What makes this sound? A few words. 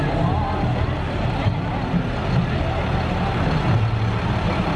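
truck engine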